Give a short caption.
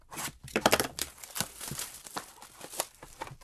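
Foil trading-card pack wrappers (2015 Panini Prizm football) tearing and crinkling as hands open packs and handle the cards, an irregular run of crackling noises.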